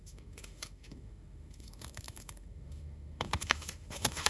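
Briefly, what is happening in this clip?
Handling of a Kinder surprise egg's plastic toy capsule and its thin paper instruction leaflet: a few light clicks and taps.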